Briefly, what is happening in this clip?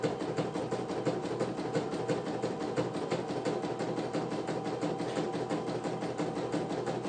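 CNY E900 computerized embroidery machine stitching a design: the needle runs in a rapid, steady, even clatter as the hoop carriage steps the fabric along.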